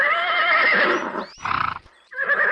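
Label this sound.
horse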